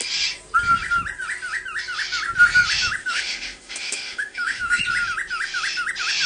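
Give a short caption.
A room of caged pet birds calling.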